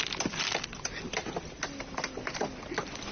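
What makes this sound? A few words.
gravel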